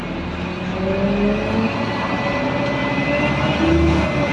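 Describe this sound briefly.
Scania N230UD Omnidekka double-decker's five-cylinder diesel engine and driveline, heard from inside the passenger saloon as the bus is under way.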